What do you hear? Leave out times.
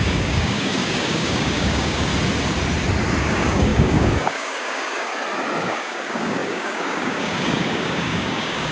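Ocean surf washing onto a rocky sand beach.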